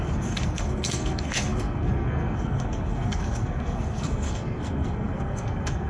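Square sheet of origami paper being folded and creased by hand: a run of small crisp paper crackles and clicks, two sharper ones about a second and a half and one and a half seconds in, over a steady low background rumble.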